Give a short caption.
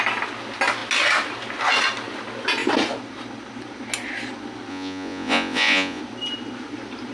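A metal spoon clinking and scraping against a stainless steel wok as the pan is stirred, in a string of sharp knocks.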